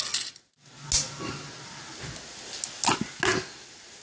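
Dry cornflakes rustling as they are dropped by hand into a glass of ice cream. After a short break comes a sharp click about a second in, then a quick run of three louder clicks and knocks near the end.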